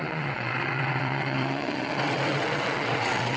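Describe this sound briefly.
Porsche 911 GT3 flat-six exhaust as the car accelerates away under an overpass.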